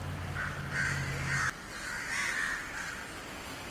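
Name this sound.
bird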